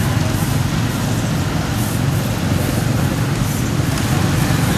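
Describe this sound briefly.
A steady low rumble of outdoor background noise, even throughout with no distinct events.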